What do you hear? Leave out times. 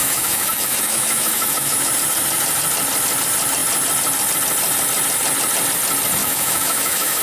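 HighTex 71008 automatic heavy-duty pattern sewing machine running steadily at speed, stitching a programmed pattern through thick multi-ply harness webbing.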